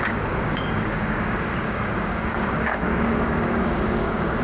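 A few light plastic clicks and handling noises as the clock spring's yellow connector is worked by hand, the loudest near the middle, over a steady background noise with a low hum.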